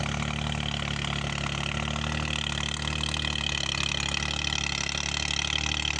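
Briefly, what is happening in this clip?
New Holland 3600-2 tractor's three-cylinder diesel engine running steadily under load while pulling a seven-tine cultivator through dry soil.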